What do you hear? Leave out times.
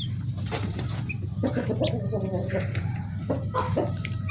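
Guinea fowl clucking and giving short calls while they feed, with scattered short clicks throughout.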